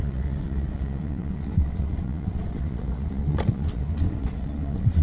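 Aircraft cabin noise: a steady low rumble of the airliner with a few light knocks, the sharpest about two seconds in.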